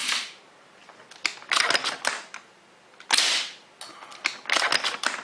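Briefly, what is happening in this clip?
Amoeba Striker bolt-action airsoft sniper rifle, converted to HPA with a Mancraft SDIK kit and regulated to about 3 bar, firing a string of shots through a chronograph.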